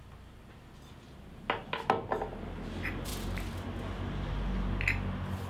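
A few sharp knocks of things being set down on a wooden cutting board, then crinkling of aluminium foil being handled, over a low steady hum.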